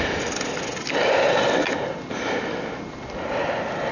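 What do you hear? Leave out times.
A person breathing close to the microphone.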